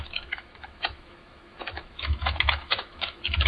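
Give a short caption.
Typing on a computer keyboard: several quick bursts of keystrokes with short pauses between them.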